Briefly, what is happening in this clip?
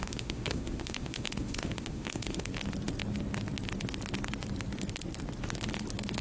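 Wood fire burning in a fireplace, crackling with frequent irregular sharp pops and snaps over a steady low hum.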